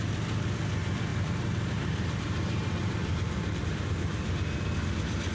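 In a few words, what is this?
freight train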